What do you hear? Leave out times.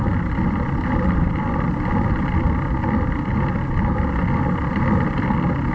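Steady rumble of bicycle tyres on rough asphalt, heard through a bike-mounted camera with wind on the microphone, broken by scattered sharp clicks and knocks.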